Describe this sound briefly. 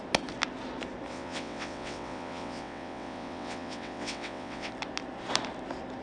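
Serrated knife sawing through a chocolate-glazed cake, its hard chocolate shell cracking in scattered sharp clicks and crackles, with the blade scraping as it goes.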